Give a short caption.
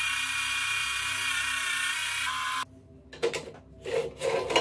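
FABTEC BS 250 bandsaw running with a steady whine and hum as its blade cuts through a thick wooden board.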